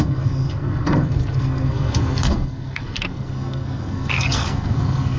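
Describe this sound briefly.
A boat's outboard motor running steadily, a low even hum.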